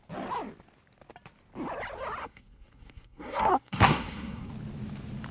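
Backpack zipper being pulled shut in three short strokes, the last around three and a half seconds in, followed by a sharp knock and a steady low background.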